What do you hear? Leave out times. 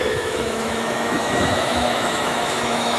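Electric hand mixer running steadily in a stainless steel bowl, beating apple cake batter.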